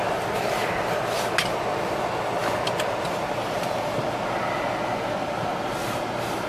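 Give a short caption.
Steady running noise inside a Ford car's cabin.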